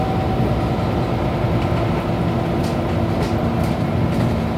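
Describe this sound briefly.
Scania CN94UB Omnicity bus's diesel engine heard from inside the passenger saloon while the bus is under way.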